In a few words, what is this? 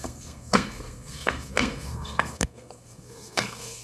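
rolling pin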